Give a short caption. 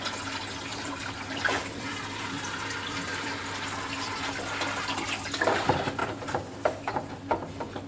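Chilled return water pouring and splashing out of a candy-cane outlet pipe into a reef tank's sump, a steady rush over a low, constant hum.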